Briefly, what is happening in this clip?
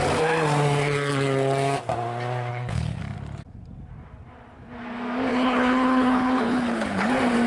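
A succession of small hatchback rally cars (Renault Clios, a Citroën C2) at full attack, their engines revving hard with the pitch climbing as they accelerate through the gears. The sound cuts abruptly from one car to the next.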